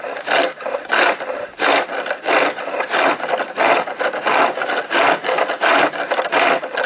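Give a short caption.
Gouge cutting a dry ash handle on a pole lathe.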